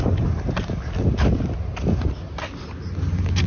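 Irregular knocks and clicks of handling and footsteps, over a low rumble of wind on the microphone.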